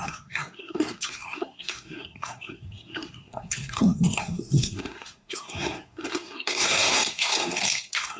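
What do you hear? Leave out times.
A person chewing and crunching mouthfuls of green crushed ice, close to the microphone.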